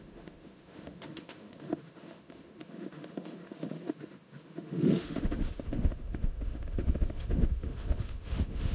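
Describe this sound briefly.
Cat-teaser play on tatami: the wand's tip scrapes and taps across the straw mat, with the soft thuds and pattering of a kitten pouncing.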